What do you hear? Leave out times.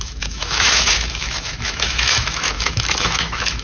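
Paper scraps and ephemera being rummaged through and shuffled by hand, with irregular rustling and crinkling.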